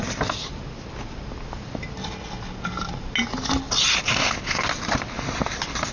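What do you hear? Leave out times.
Folded paper notes rustling and crinkling as they are handled, with sharp clicks and taps against a glass jar.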